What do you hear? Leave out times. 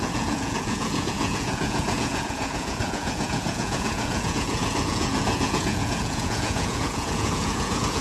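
Eicher 241 tractor's single-cylinder air-cooled diesel engine running steadily under load, with the fast clatter of its front-mounted reaper cutting standing wheat.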